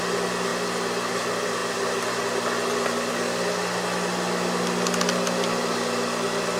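Steady mechanical hum with a low electrical tone, unchanging throughout, with a few faint light ticks a little past the middle.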